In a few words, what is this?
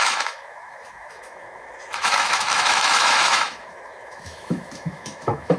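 feed tub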